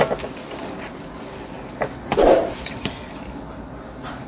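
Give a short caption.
Tailor's scissors cutting cotton blouse fabric on a cutting mat: scattered snips and metal clicks of the blades.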